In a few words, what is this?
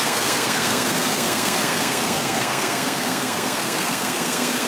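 rain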